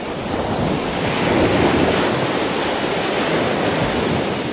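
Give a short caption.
Ocean surf.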